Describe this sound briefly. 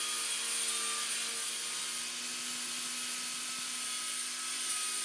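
Makita circular saw running steadily under load as its blade cuts through a glued-up wooden panel along a clamped guide board.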